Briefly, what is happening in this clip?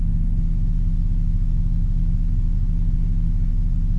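Amplified voice-recorder playback that is mostly a steady low hum with several pitched lines.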